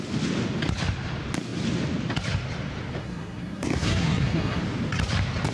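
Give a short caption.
Aerial fireworks shells bursting in a rapid, unbroken series of sharp bangs over a deep low rumble.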